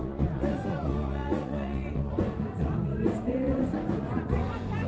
neoscenes: at the Buffalo Rose
CO, USA